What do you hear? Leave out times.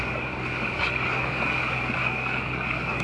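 A sailboat under way, heard from the bow: a steady low hum and a constant high-pitched whine over an even hiss.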